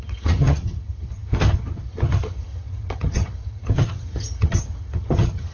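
Footsteps coming down a wooden staircase: a steady series of dull thuds, one step about every two-thirds of a second, with a few short high creaks.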